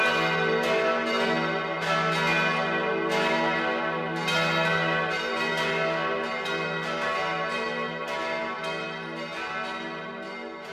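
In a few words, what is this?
church bell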